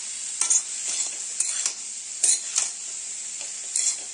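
Grated cauliflower frying with spices in mustard oil in a metal kadhai, sizzling with a steady hiss, while a metal spatula scrapes and turns it in irregular strokes roughly every half second.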